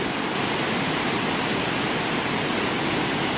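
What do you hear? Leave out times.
Whitewater river rushing through a narrow rock gorge far below.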